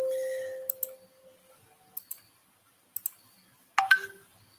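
Computer notification chime that rings out and fades over about two seconds, then a few mouse clicks and a second, shorter tone about three and a half seconds in: a Google Meet alert that someone is asking to join the call.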